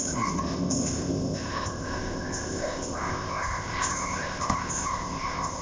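Deer hounds baying far off on a running trail, several long drawn-out voices overlapping and coming and going.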